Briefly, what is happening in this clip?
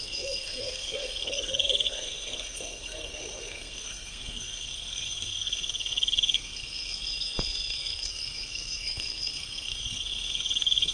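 Crickets and other night insects chirping steadily in repeating pulses.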